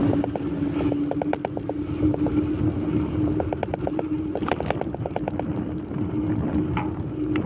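A two-wheeler riding along a road: a steady hum under wind and road noise, with repeated bursts of rapid, even ticking.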